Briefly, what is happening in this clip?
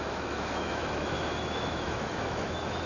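Motorbike engines running with steady rushing road and wind noise from riding along with the racing bullock carts.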